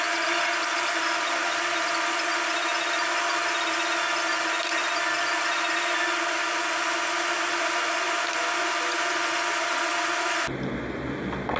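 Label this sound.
drone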